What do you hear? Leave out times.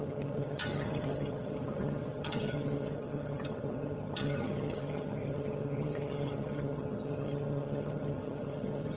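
Metal ladle stirring soup in an aluminium wok, knocking the side of the pan in four sharp clinks, over a steady hum.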